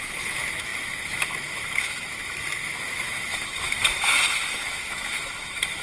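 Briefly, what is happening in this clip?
Steady rush of water along the hulls of a Tornado catamaran sailing at speed, with a few short sharp slaps of spray against the boat.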